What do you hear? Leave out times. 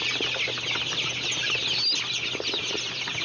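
A crowded flock of young chickens peeping and cheeping without a break, a dense high-pitched din of many overlapping calls.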